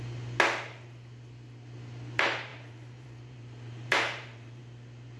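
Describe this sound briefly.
Large butcher's knife chopping through raw chicken pieces on a cutting board.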